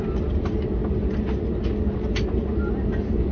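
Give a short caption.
Airbus A321neo cabin noise while taxiing: a steady low rumble of the jet engines at idle and the airliner rolling on the taxiway, with a few faint clicks and rattles.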